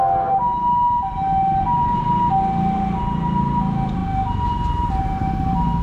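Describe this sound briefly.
Japanese ambulance siren sounding its two-tone hi-lo "pee-po" call, alternating steadily between a higher and a lower pitch, over the rumble of street traffic.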